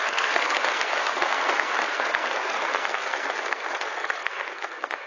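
Large audience in a hall applauding steadily after a speech, tapering off near the end.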